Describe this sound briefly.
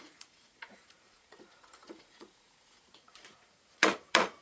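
Hammer striking a wooden stick braced against the flywheel of a 2 hp Briggs & Stratton Golden Boy engine, to shock the flywheel loose from the crankshaft. The blows come in quick runs of four to six, with single knocks between.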